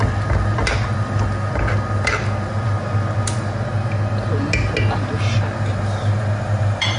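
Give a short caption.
Metal pot lid and utensils clinking against a cooking pot of boiling meat, a few sharp clinks scattered through.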